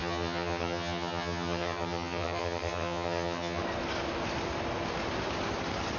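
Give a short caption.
Sweet corn thresher machine running: a steady mechanical noise with one constant humming tone that holds throughout.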